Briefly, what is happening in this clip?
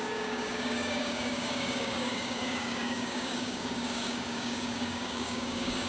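Gas-turbine engines of an M1 Abrams tank and an LCAC hovercraft running: a steady whine holding one pitch.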